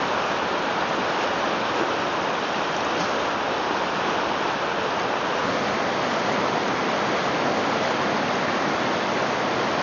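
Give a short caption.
River water rushing steadily over rapids and along the current.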